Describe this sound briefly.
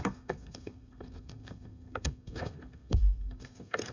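Plastic MC4-style solar panel connectors being handled and pushed together, a scattered series of small clicks and rattles.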